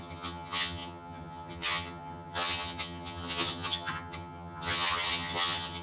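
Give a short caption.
Metal spoon scooping the seeds and stringy pulp out of a halved baked spaghetti squash: irregular soft scrapes, squelches and clicks against the squash shell and the baking sheet, with parchment paper crinkling underneath.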